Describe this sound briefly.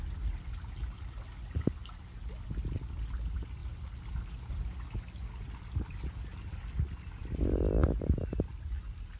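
Garden pond fountain running: a thin jet of water from the pump's nozzle falls back into the pond with a steady splashing trickle. The pump has just been cleared of debris.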